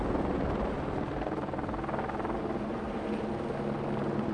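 Helicopter flying overhead with a load slung beneath it on a long line, its rotor and engine running steadily.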